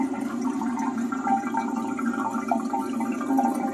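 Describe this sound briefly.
Eljer Patriot toilet flushing.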